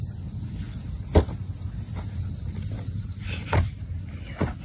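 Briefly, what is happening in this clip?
A skateboard knocking a few times as it is handled and jumped on. There are three sharp knocks.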